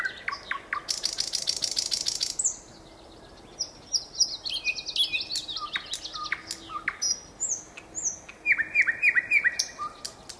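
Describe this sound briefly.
Nightingale singing: four long phrases of repeated high whistled notes and fast clicking rattles, each broken off by a short pause.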